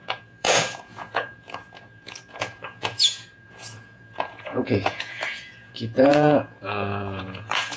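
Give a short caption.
Sharp, irregular plastic clicks and snaps as the clear lens cover and clips of a Toyota Fortuner instrument cluster are handled.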